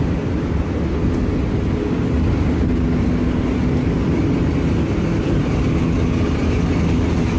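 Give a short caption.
Downtown street traffic: vehicles running and passing.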